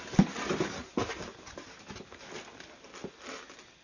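Cardboard shipping box being handled and its lid flaps opened: scraping and rustling of cardboard with a few sharp knocks, the loudest less than half a second in.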